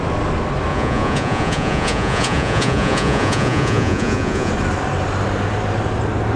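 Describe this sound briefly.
Tractor diesel engines running as tractors drive along a road.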